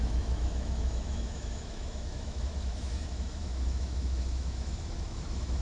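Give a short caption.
Diesel freight locomotives and their train passing close by.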